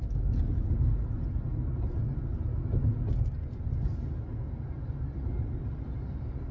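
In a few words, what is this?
car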